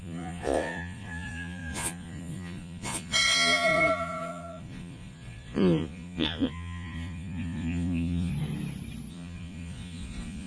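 Farmyard chickens: a rooster crows about three and a half seconds in, ending on a long held note, with a few short clucks and squawks around it, over a steady low hum.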